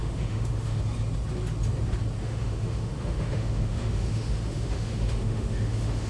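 Tram running, heard from inside the passenger car: a steady low rumble of the ride on the rails.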